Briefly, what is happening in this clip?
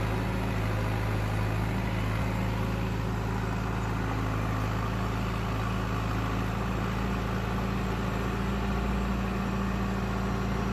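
1973 John Deere 450B crawler dozer's four-cylinder diesel running steadily on its first run after an in-frame overhaul with new cylinders, pistons, rings, head and rod bearings.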